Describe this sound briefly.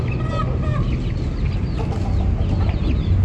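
Hens clucking, with two long, quivering drawn-out calls.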